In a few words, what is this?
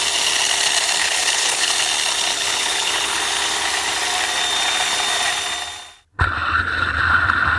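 pressure washer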